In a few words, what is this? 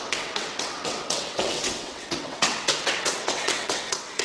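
footsteps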